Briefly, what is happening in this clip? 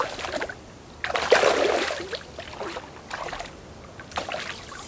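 Water splashing in bursts at the river's edge as a hooked fish is brought into a landing net.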